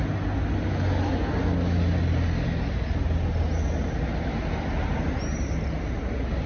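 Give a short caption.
Street traffic.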